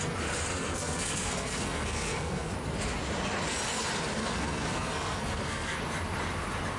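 Freight cars of a Union Pacific garbage train rolling slowly past: a steady rumble of steel wheels on rail with repeated clicks, louder for a moment about halfway through.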